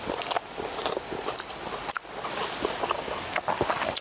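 A person chewing and crunching food close to the microphone, with many short, crisp crackles.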